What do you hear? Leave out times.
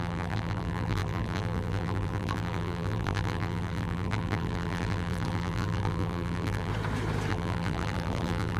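Heavy earthmoving machine's diesel engine running at a steady pitch, a low drone with clattering and rattling over it.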